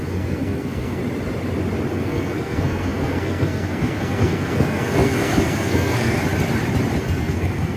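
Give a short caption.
Diesel-electric locomotive and its passenger coaches rolling past the platform.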